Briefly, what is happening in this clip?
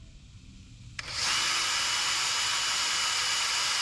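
Power drill boring a new cotter-pin hole at a tie rod end's castle nut.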